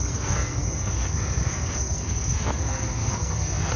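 Steady insect chorus, a continuous high-pitched trill of crickets, with faint footsteps on grass.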